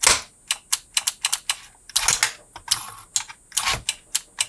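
Rapid, irregular sharp clicking as a momentary toggle switch is flicked over and over and the 5-pin Bosch-style relays it drives click on and off. The power window motor is held stalled in pliers and does not turn. The loudest click comes just after the start.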